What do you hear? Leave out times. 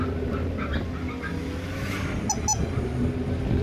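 Wind noise and road rumble from a moving vehicle following traffic along a street, with a faint engine tone gliding up and down.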